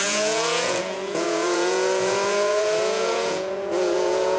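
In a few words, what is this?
sports car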